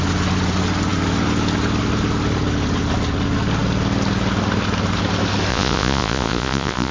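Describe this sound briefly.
Can-Am Renegade 1000R ATV's V-twin engine running at a steady pace under load as the quad wades through a deep, water-filled mud hole.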